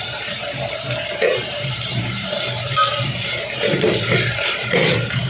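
Curry masala sizzling steadily in a steel pot while ginger paste goes in, with a few sharp clinks and scrapes of a steel spoon against the pot and jar, the loudest about five seconds in.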